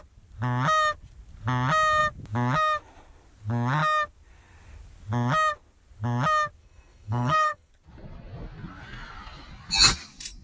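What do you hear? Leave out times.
Canada goose honks.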